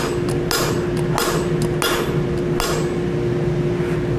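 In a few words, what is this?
hammer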